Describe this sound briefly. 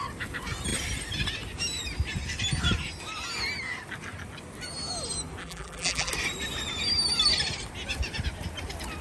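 A large flock of gulls calling over one another: many short, high cries and squeals, some rising and falling in pitch, in a continuous chorus.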